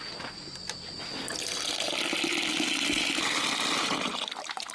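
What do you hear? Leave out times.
Water from an outdoor tap pouring into a plastic basin of freshly boiled noodles, to cool and rinse them in cold water.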